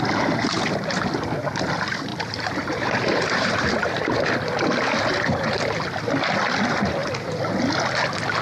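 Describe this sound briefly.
Water lapping and splashing against a small wooden outrigger canoe's hull, with a few sharp knocks on the boat.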